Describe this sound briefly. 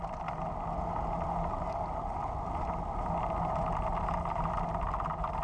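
Steady rushing noise of riding along an asphalt road: wind on the microphone together with tyre noise, unchanging throughout.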